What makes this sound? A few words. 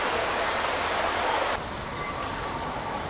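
ambience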